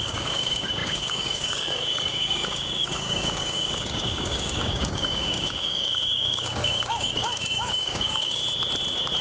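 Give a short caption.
Loud mixed noise of a horse-cart race: a pack of motorcycles running right behind a trotting horse, with voices and the horse's hoofbeats in the mix, and a steady high-pitched whine running through most of it.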